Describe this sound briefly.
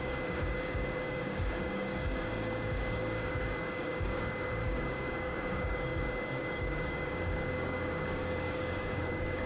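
Hot-air rework gun blowing steadily onto a USB-C power-delivery controller chip on a laptop motherboard to melt its solder.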